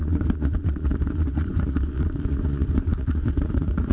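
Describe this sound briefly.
Luge sled sliding down an ice track, heard from a camera on the sled itself: a steady, loud rumble and scrape of the runners on the ice.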